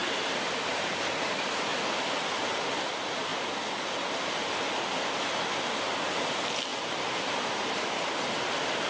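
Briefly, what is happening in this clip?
Steady, even hiss of rushing noise, like running water or static, with a few faint high ticks.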